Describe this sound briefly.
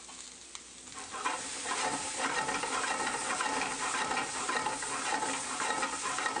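Halved Brussels sprouts and sliced onion frying in olive oil in a sauté pan on near-high heat, a steady sizzle.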